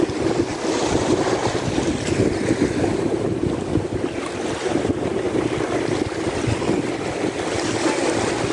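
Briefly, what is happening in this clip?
Wind buffeting the microphone over small surf waves breaking on a sandy beach, a steady rushing noise.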